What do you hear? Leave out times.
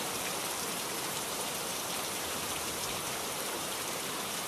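Steady heavy rain, an even hiss with scattered sharper drop hits.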